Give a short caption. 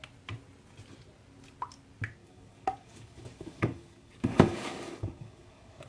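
Handling noises of plastic soap-making gear, the mixing pitcher and a plastic loaf mold, being moved about on a table.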